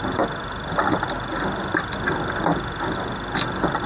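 A hand rubbing and pressing salty soy sauce marinade into a raw beef steak on a ceramic plate, giving irregular short wet taps.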